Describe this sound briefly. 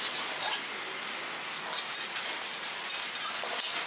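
Egg, chicken and squid sizzling loudly in a hot wok, with a steel spatula scraping and clacking against the pan as the food is stirred and tossed.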